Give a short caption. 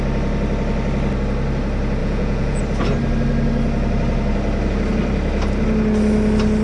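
Old Ford 555 backhoe running while it digs with the backhoe boom and bucket, a steady engine rumble throughout.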